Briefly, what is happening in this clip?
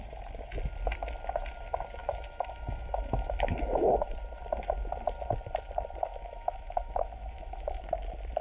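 Water heard underwater.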